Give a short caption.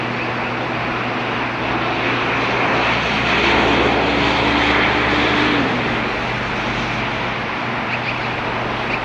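A bus passing on the road, its engine and tyre noise swelling to a peak and fading away over a steady background rumble.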